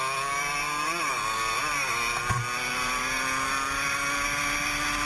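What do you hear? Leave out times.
Suzuki AX100 two-stroke single-cylinder race bike engine heard from on board at full throttle, its pitch climbing in repeated rising sweeps, briefly dropping at each gear change and falling away into corners.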